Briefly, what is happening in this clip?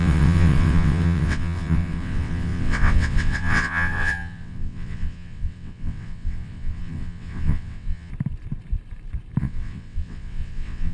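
Full-suspension mountain bike rolling fast down a dirt trail, rattling and knocking over bumps.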